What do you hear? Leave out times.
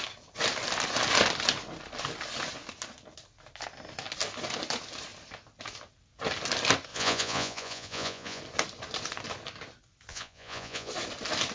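Shopping bag rustling and crinkling as yarn is dug out of it by hand, in long stretches broken by a few brief pauses.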